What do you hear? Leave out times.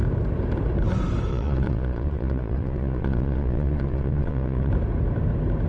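Steady low rumble of road and engine noise inside a moving car's cabin.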